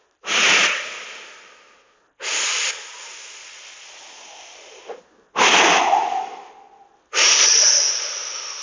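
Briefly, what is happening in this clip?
A man's loud, forceful breathing as he holds a strenuous yoga pose.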